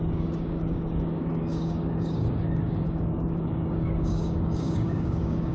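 A steady low mechanical hum with a rumbling background and a few faint high chirps.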